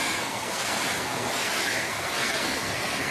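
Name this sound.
train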